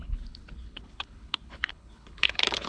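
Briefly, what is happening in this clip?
Large land snail shells being handled and dropped into a plastic basin: scattered clicks and clacks of shell against shell and plastic.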